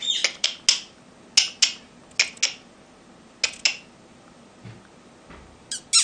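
Short sharp clicks, mostly in pairs about a quarter second apart, made by a person to catch a fox terrier puppy's attention; near the end one comes with a short falling squeak.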